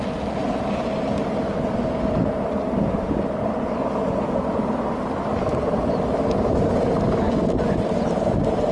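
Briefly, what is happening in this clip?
Firefighting helicopter hovering with a water bucket on a long line, its rotor and turbine making a steady drone with a constant whine, mixed with wind buffeting the microphone.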